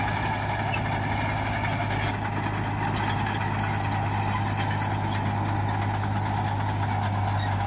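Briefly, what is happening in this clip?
Komatsu D63E bulldozer's diesel engine running steadily under work.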